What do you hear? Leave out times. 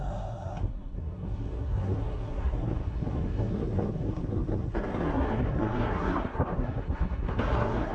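Chevy 3500HD pickup pushing snow with a Boss DXT V-plow.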